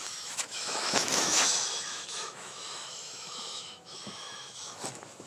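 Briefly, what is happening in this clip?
Handling noise from a phone as it is taken off the dashboard: rubbing and scraping against the phone's microphone.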